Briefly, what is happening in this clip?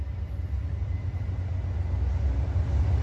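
Amtrak passenger train approaching at speed, its low rumble growing steadily louder.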